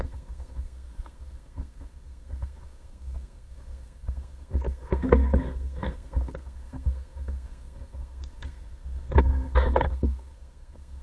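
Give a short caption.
Inline skates rolling over concrete.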